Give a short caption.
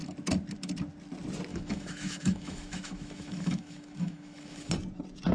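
Irregular clicks, scrapes and knocks of hands bending and pushing stiff wires inside a metal breaker panel.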